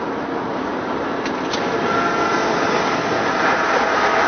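Freight train's intermodal cars rolling alongside, a steady rumble mixed with the road noise of the car pacing it, growing louder about one and a half seconds in. Two brief clicks come just before that.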